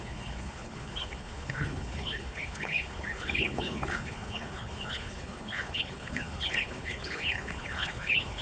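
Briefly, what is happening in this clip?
Birds chirping busily, many short calls overlapping, over a steady low rumble.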